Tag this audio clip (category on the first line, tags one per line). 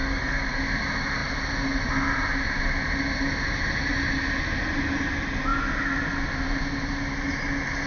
Soundscapes > Nature
natural-soundscape
Dendrophone
data-to-sound
alice-holt-forest
weather-data
field-recording
sound-installation
artistic-intervention
modified-soundscape
soundscape
phenological-recording
raspberry-pi
nature